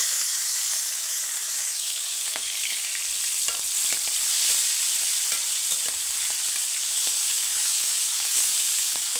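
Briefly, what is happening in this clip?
Chopped onions and vegetables sizzling in hot oil in an iron wok, a steady hiss with small scrapes and clicks as a spatula stirs them.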